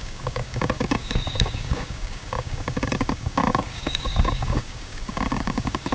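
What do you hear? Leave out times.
Spinning reel being cranked to retrieve a lure.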